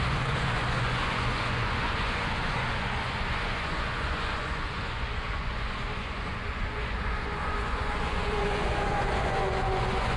cologne, merheim, traffic on highway a3
soundmap nrw: social ambiences/ listen to the people in & outdoor topographic field recordings